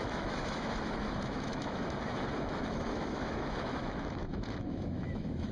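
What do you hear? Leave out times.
Loud, steady rush of wind over the microphone as a roller coaster train runs at speed, mixed with the train's rumble.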